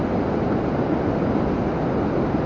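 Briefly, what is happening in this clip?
Steady rushing of flowing stream water, an even noise with no breaks or distinct events.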